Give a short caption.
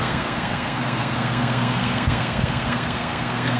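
A trailer wheel and tyre being worked onto its hub, with a few scattered knocks and clunks, over a steady low hum.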